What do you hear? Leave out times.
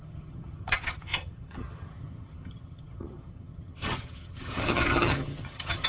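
Rubbish being rummaged through inside a dumpster: wire clothes hangers and glass and ceramic odds and ends clinking and clattering against each other.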